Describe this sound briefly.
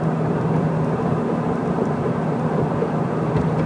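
Car engine and tyre noise heard from inside a moving car: a steady drone whose engine note shifts a little as the speed changes, with a few light clicks.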